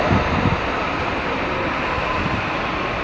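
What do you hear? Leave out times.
JR West commuter electric train pulling away from the platform: its traction motor whine rises in pitch as it gathers speed, over wheel-on-rail rumble, and all of it fades as the train draws off.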